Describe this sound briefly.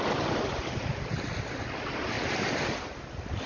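Small waves breaking and washing up a sandy beach.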